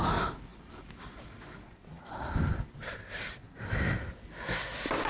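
Whiteboard eraser wiped across the board in several separate swishing strokes, with a pause of about a second and a half near the start.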